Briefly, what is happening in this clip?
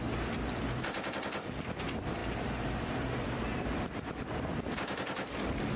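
Pedestal-mounted machine gun on a patrol boat firing repeated bursts of automatic fire.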